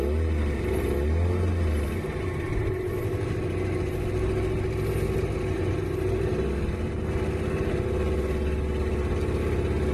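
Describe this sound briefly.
Small fishing boat's engine running steadily under way, its pitch repeatedly rising and falling as the throttle is eased on and off.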